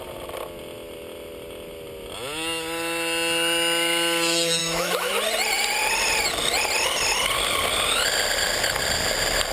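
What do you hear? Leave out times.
Large-scale RC buggy's motor revving up and down as it drives hard over dirt, with rushing wind and dirt noise on the onboard microphone.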